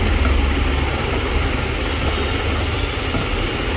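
A steady low hum with background hiss, and a faint click about half a second in.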